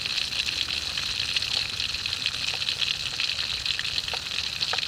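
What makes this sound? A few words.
knife chopping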